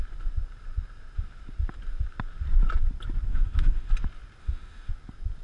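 Mountain bike ridden fast over a bumpy dirt trail, heard through a GoPro: a rumble of tyres and wind thumping on the microphone, with sharp clicks and rattles from the bike over bumps, thickest around two and a half to three and a half seconds in.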